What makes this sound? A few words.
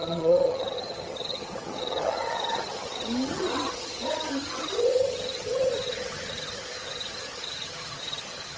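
hooting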